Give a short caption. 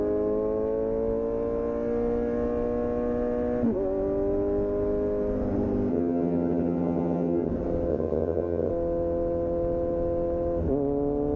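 Kawasaki Z900's inline-four engine through an Arrow full-system exhaust, accelerating under way.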